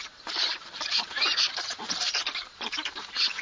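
Black stork nestlings begging to be fed: an irregular string of short, high-pitched calls, about three a second.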